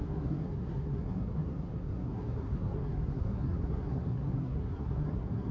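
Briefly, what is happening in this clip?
Dodge Viper V10 engine running hard at track speed under heavy wind and road noise.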